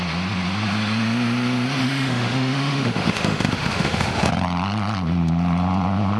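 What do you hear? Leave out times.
Rally car engine at high revs, its pitch climbing and dipping with throttle and gear changes as the car slides past on a snow stage.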